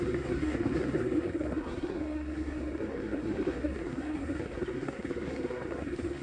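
Small motorboat's engine running steadily at one pitch while under way, with a wash of wind and water noise; it gets a little quieter near the end.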